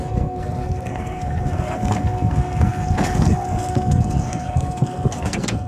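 Wind buffeting the microphone and choppy lake water slapping against a small boat, with a steady high hum underneath.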